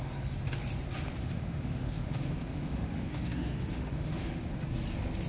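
A red plastic streamer on a cat teaser toy, shaken and snatched at, giving short crisp high rustling bursts every second or so over a low steady hum.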